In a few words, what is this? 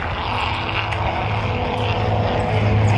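engine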